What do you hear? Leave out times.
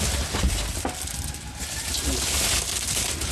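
Scattered knocks and rustling.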